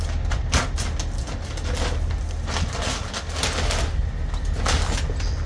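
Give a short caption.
Bag of crimped oats being torn open and handled, with irregular crinkling rustles and sharp crackles over a steady low rumble.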